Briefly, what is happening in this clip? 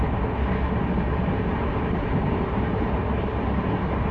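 Passenger train running at speed, heard from an open coach doorway: a steady rumble and rush of air with clatter of wheels over the rails.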